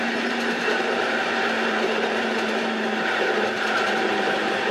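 Train running along the track, heard inside the driver's cab: a steady rumble and rattle with a motor whine, whose low note sinks slightly and fades about two and a half seconds in.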